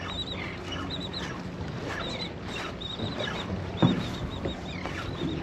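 Runs of quick, high, squeaky bird calls repeating over the steady low hum of a boat, with one sharp thump about four seconds in.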